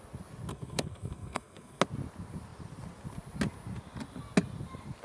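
Honeybees buzzing around the hives, with about nine sharp clicks and knocks at irregular intervals as the yellow plastic hive box is handled.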